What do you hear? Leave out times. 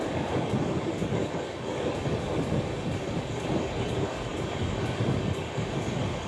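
Passenger express train running at speed through a station without stopping. It is heard from an open coach doorway as a loud, steady noise of the wheels running on the rails.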